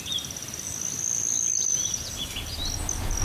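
Birds chirping and an insect trilling at a steady high pitch, over a low rumble that grows louder near the end.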